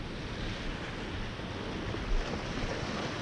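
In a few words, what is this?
ocean surf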